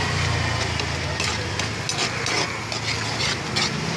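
Flat metal spatula stirring and scraping Maggi instant noodles in a shallow metal pan over the flame, with a steady sizzling hiss and several sharp clicks of the spatula against the pan.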